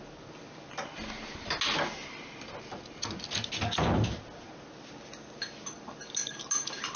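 Scattered clicks and short noisy thumps over a low background, the loudest a brief thump about three and a half seconds in and a run of sharp clicks near the end.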